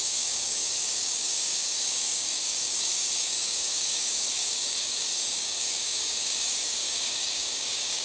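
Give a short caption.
Gravity-feed airbrush spraying paint: a steady hiss of air.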